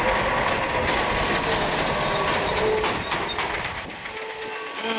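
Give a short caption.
A tractor-trailer semi truck pulling up close.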